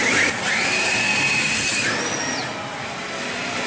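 Electric motors of radio-controlled drift cars whining as they drive and slide. One whine rises in pitch about half a second in and holds steady for over a second, and a shorter, higher whine follows.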